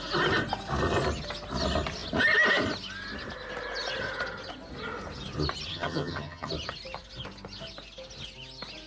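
A horse neighing: several loud whinnies in the first three seconds, then a long high drawn-out call, fading to quieter sounds in the second half.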